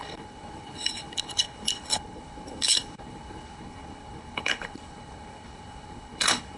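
Miniature metal steamer pot pieces being set down and stacked on a toy stove: a few light ticks, then separate sharp clinks, the loudest about three seconds in and another near the end as the lid goes on.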